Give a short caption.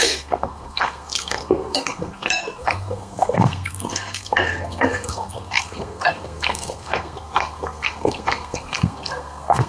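Close-miked eating of squid ink spaghetti: wet chewing and mouth clicks all through.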